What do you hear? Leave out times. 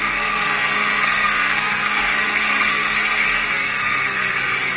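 1995 Ski-Doo Grand Touring's two-stroke engine running steadily at cruising speed, heard from the rider's seat over a steady rush of noise.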